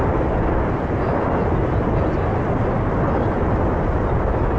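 Lava fountain jetting from Fagradalsfjall's crater number five, making a steady rushing noise like a jet.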